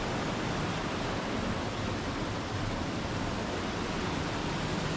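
Waterfall: falling water rushing steadily.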